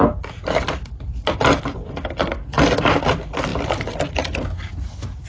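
Small resin and metal miniature pieces being handled and put back into a snap-open plastic case: irregular light clicks and clatter, several a second.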